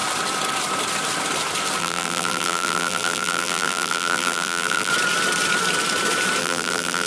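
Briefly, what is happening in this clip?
3D-printed RC mini snow blower running flat out under a water-pumping load test, its electric motor and ABS-printed gearbox whining while the impeller throws a jet of water with a steady splashing hiss. The whine climbs slowly in pitch throughout.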